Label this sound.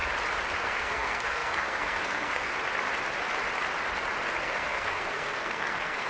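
applause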